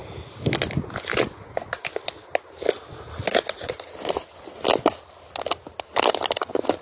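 Footsteps through long grass and dry dead stems: a crackling crunch with each step at an uneven walking pace, with rustling of brushed vegetation.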